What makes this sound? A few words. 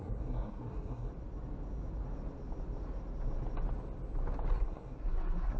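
engine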